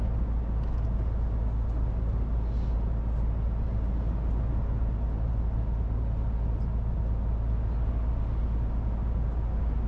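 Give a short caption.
MAN truck's diesel engine running steadily on the move, a deep even hum with tyre and road noise.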